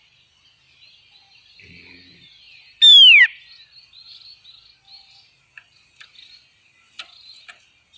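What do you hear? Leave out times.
Red-faced liocichla singing.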